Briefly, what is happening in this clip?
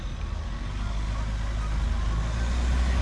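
Mahindra Thar 4x4 driving off-road.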